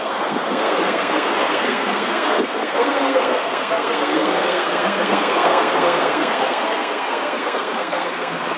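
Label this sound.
wind and water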